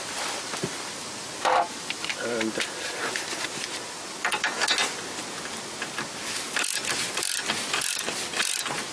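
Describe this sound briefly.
Socket ratchet wrench clicking as it runs a nut off a Toyota Corolla's front ball-joint stud.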